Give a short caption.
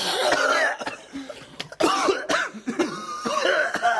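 Several people coughing and clearing their throats in a mock 'coughing orchestra', hacking coughs at different pitches overlapping one another.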